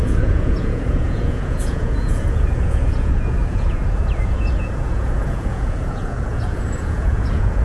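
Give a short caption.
Outdoor street ambience: a steady low rumble of traffic, with a few faint bird chirps and light high clicks.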